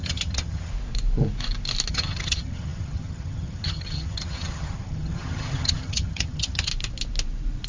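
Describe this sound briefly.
Close-up clicks, taps and light metallic rattles from fingers handling and twisting a small metal instrument, scattered irregularly over a steady low rumble.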